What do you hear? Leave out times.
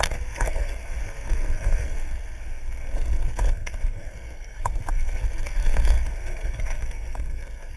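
Mountain bike riding fast down a rocky dirt trail, heard from a helmet-mounted camera. Wind rumbles on the microphone, and the bike makes scattered clatters and knocks as it goes over the rough ground.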